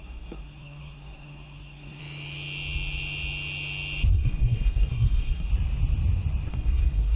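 A steady, unbroken high-pitched chorus of cicadas over a low hum; about halfway through, a louder, uneven low rumble joins in.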